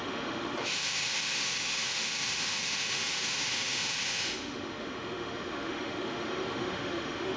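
Compressed air hissing in a robot-tended CNC mill cell: a strong blast starts with a click about half a second in and lasts nearly four seconds, then a short sharp burst of air comes near the end. A steady machinery hum runs underneath.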